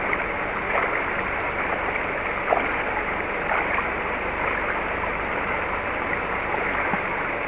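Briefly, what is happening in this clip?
Steady rushing outdoor ambience, like running water, with faint scattered ticks.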